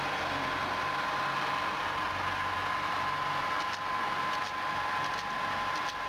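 Bottle shrink-wrap packing machine running: a steady mechanical hum with a held tone, and a few faint clicks in the second half.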